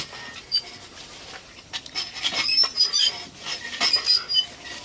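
Eating by hand off steel plates: scattered clinks and taps of fingers and bangles on the metal, with short high squeaks mixed in, most of them in the second half.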